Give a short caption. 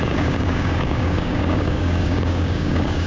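Car running along a road, heard from inside the cabin.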